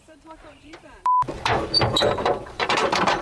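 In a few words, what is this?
mechanical clicking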